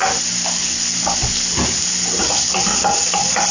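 Chopped onion, garlic and ginger sizzling in a little hot oil in a nonstick wok over a high flame. A wooden spatula stirs them, scraping and tapping the pan at irregular moments, more often in the second half.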